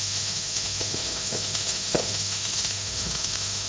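Diced onions sizzling in hot oil in a non-stick frying pan: a steady hiss with light crackles. Right at the end, a glass lid knocks down onto the pan.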